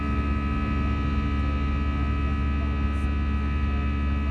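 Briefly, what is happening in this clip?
Airbus A321 cabin noise during the climb after takeoff: a steady, loud drone of the jet engines and airflow, with several steady whining tones over a deep rumble.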